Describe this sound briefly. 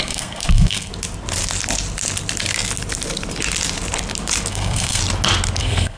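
Close-miked eating.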